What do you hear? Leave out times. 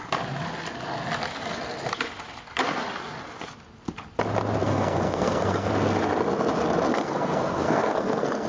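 Skateboard wheels rolling on concrete, with board pops, clicks and landings.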